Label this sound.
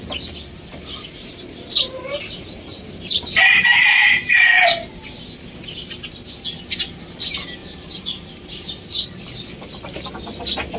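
rooster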